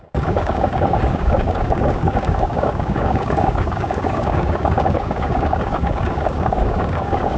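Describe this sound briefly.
Garden hoes chopping and scraping through loose, freshly dug soil.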